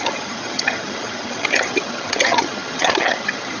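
Small metallic clicks and gritty scrapes in a scatter of about five short clusters as the bare Yamaha Zuma two-stroke engine is worked by hand. The top end feels rough and has likely been seized.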